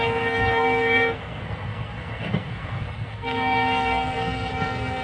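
Train horn sounding long, steady blasts, heard from inside a moving passenger coach: one blast ends about a second in, and another starts about two seconds later and holds on. The low rumble of the carriage running on the rails goes on underneath.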